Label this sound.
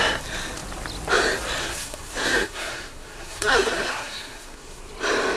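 breathing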